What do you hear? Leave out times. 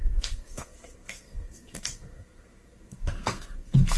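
Trading cards being handled and slipped into clear plastic card sleeves.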